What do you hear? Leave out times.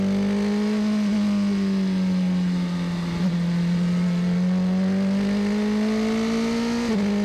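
Onboard sound of a Formula 3 single-seater's engine at racing revs.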